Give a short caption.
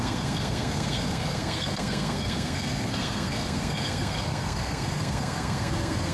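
Outdoor ambience.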